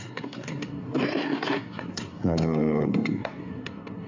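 Irregular light metallic clicks and clinks of hand tools and hardware as nuts and bolts are worked on, with one sharper ringing clink about a second in.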